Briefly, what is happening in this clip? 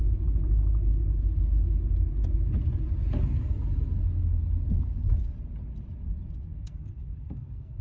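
Car driving on a wet street, heard from inside the cabin: a steady low rumble of engine and tyres with a few light clicks.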